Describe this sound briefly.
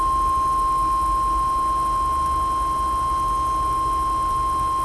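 Kudo3D Titan 1 resin printer's Z-axis stepper motor whining as it lowers the build plate into the resin vat.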